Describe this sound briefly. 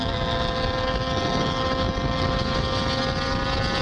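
Yamaha XJ6's inline-four engine running hard at speed through an open, de-baffled exhaust, its pitch climbing steadily as the bike accelerates and dipping briefly a few times before rising again, with wind rushing past.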